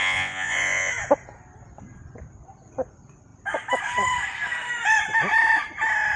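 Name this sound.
rooster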